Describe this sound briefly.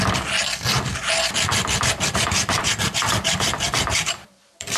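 Hand files rasping over the metal body of a DOKU AA-1.3B air hammer clamped in a vise.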